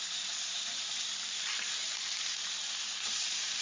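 Tilapia fillets sizzling steadily in hot oil in a nonstick frying pan, with a few light scrapes and taps of a plastic slotted spatula as the fillets are turned over.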